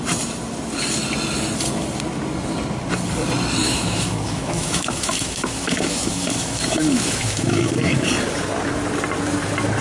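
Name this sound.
buffalo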